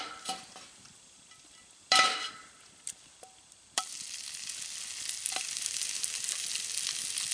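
Two ringing metallic clanks from the skillet on the grill grate. Then, about three and a half seconds in, egg-dipped bread hits hot bacon grease and starts sizzling, a steady frying hiss with small pops as more slices go into the pan.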